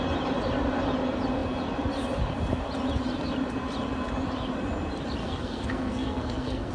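A train running steadily, a continuous rumble with a low hum, with birds chirping over it.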